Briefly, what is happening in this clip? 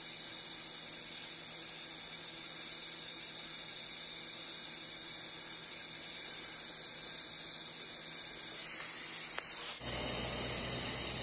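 Gas brazing torch flame hissing steadily while brazing a fridge compressor's copper lines.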